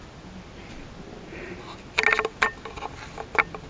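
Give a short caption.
Hand handling a camera right at its microphone.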